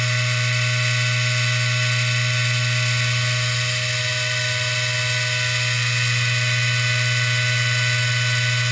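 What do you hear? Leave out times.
Hobby CNC router cutting sheet stock: the spindle motor runs with a steady hum and whine as the bit mills the sheet.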